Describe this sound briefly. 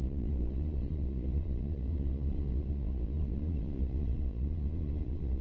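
Steady low rumble of engine and airflow noise heard inside the cabin of a Boeing 737-800 on its approach to land, with its CFM56-7B engines running. The noise holds level throughout, with no distinct events.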